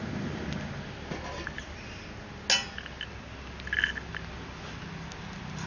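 Small green chillies dropped from a hand into a stainless steel bowl, the bowl clinking: a sharp clink just under two and a half seconds in and a short ringing clink about three and a half seconds in.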